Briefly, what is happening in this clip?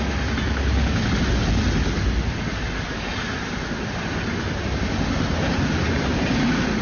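Express train passing at speed through a station. Its locomotive sounds two long horn blasts.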